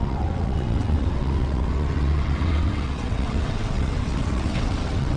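Street traffic: a steady low rumble of passing road vehicles, swelling a little about halfway through.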